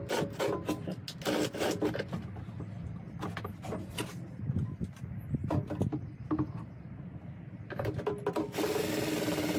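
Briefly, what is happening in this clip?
Cordless drill/driver driving screws in several short bursts of rapid clicking.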